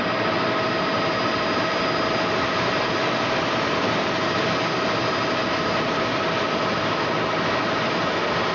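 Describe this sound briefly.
Tour helicopter in flight, heard from inside the cabin: a steady, dense engine-and-rotor noise with a few steady tones running through it.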